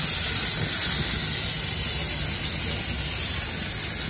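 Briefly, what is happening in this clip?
Tomahawk steak sizzling as it sears on a propane grill's grate, its fat cap rendering and dripping grease into the flames for a steady hiss.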